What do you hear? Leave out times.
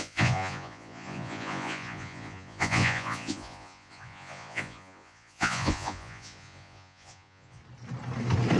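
Water sloshing and ice chunks knocking about in a chest freezer filled as an ice bath, broken by sharp cracks and knocks as a claw hammer breaks up the ice.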